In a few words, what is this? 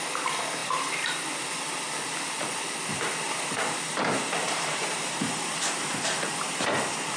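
bath tap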